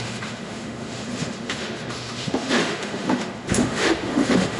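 Rustling and rubbing of a nonwoven fabric wheel cover and cardboard as a steering wheel is worked into its foam-lined shipping box, with a few light knocks. It gets busier over the last few seconds.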